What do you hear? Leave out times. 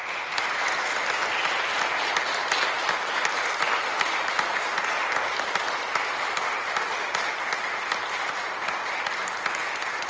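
A brief hush.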